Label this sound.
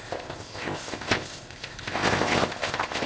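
travel bag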